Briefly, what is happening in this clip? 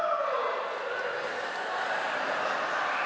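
Audience applauding and cheering.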